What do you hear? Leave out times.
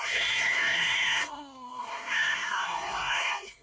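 Two cats caterwauling at each other in a standoff: a string of long, wavering yowls that rise and fall in pitch, with short gaps between them.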